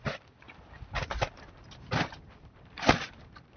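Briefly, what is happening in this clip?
Scattered brief rustles and knocks of handling noise, about ten at uneven intervals.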